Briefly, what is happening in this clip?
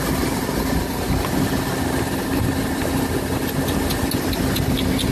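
A vehicle engine idling steadily, a low rumble with a constant hum.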